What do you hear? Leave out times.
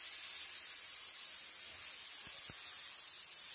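Freshly washed button mushrooms sizzling in hot oil in a steel kadai, a steady high hiss, while a spatula stirs them.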